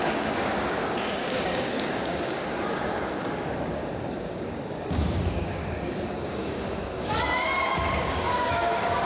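Table tennis balls clicking off bats and tables across a large sports hall, over a steady murmur of voices. A low thump about four and a half seconds in, then a raised voice calls out for about two seconds near the end.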